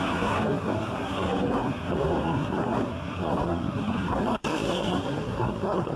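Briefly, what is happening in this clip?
A vintage bus's engine running as it comes up the street.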